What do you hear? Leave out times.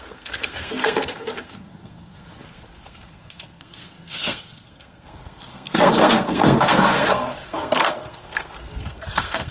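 Dry brushwood and wooden planks dropped and pushed into a stone-lined pit, in a series of separate rustling, clattering crashes.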